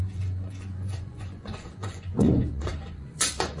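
Steel hand tools and bolts clinking and knocking as they are handled on a metal workbench: light taps throughout, a heavier knock about halfway through and a sharp clink near the end, over a steady low hum.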